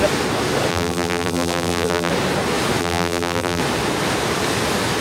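Steady rush of wind on the microphone mixed with water noise from a boat under way on the river, even throughout with no distinct events.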